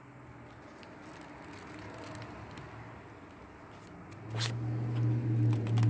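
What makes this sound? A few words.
motor hum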